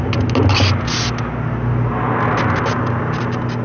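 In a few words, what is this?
spoon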